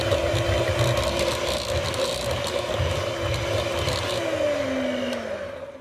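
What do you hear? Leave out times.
Electric hand mixer running at speed, its twin beaters churning a thick, gritty batter of ground almonds and chopped walnuts with a scratchy clatter.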